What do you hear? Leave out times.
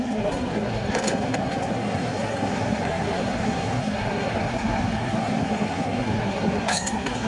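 Yanmar hydraulic excavator's diesel engine running steadily while its arm works, with steady hum tones that shift as the load changes.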